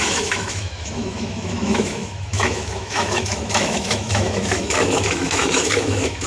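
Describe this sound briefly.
Rhythmic squirts of milk from a cow's teats into a milk pail during hand milking, stroke after stroke without pause, over a steady low hum.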